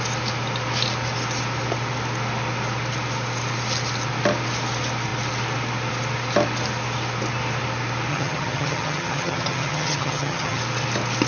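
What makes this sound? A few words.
ribbon handling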